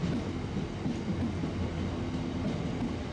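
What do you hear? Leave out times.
A train running through the station.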